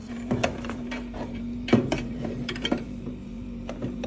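A steel Stanley tumbler handled and set under a water dispenser: several sharp clicks and knocks, the loudest about two seconds in, over a steady low electrical hum.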